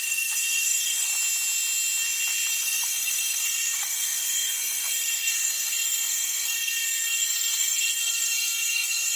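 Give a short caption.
Diamond blade of a Hi-Tech Diamond slab saw cutting through an agate: a steady high-pitched whine of several tones over a hiss.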